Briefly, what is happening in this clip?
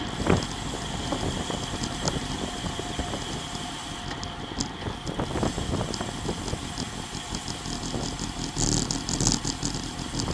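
Road bicycle riding at about 30 mph: wind rushing over the bike camera's microphone, with tyre noise on the asphalt and small rattles from the bike.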